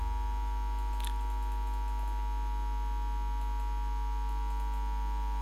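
Steady electrical mains hum with a few faint, steady whining tones above it, picked up by the recording microphone. There is one faint click about a second in.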